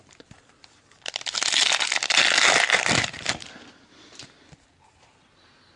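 Foil wrapper of a trading-card pack crinkling and tearing as it is opened, a burst of rustling lasting a couple of seconds starting about a second in. Faint clicks of cards being handled come before and after.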